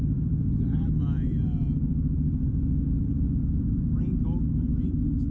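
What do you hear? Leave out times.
Steady, loud drone of a Honda Civic's engine and tyres heard from inside the cabin while cruising on a highway, with brief higher wavering sounds now and then over it.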